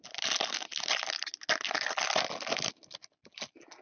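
Foil trading-card pack wrappers crinkling and crackling as they are handled and crumpled, for nearly three seconds, followed by a few light ticks.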